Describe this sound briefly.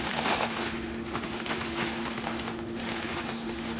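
Plastic FedEx Padded Pak courier mailer crinkling and rustling as it is torn open and handled.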